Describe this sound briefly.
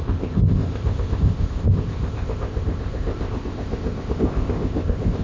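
Small steam tank locomotive approaching under steam, a low rumble of its exhaust and its wheels on the rails with a few knocks, slowly growing louder.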